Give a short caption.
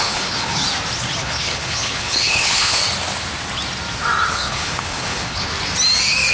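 A bird calling outdoors.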